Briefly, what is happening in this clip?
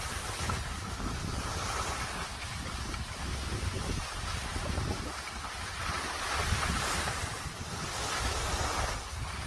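Wind buffeting the microphone of a camera carried by a moving skier.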